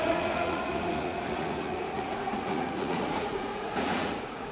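Washington Metro six-car train pulling out of the station: a motor whine of several tones creeps up in pitch as it speeds up, over a rumble of wheels on the rails, fading as the train moves away. There is a brief rush of noise about three and a half seconds in.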